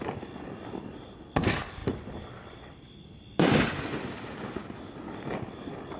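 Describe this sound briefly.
A 3-inch consumer fireworks cake firing its shells one by one.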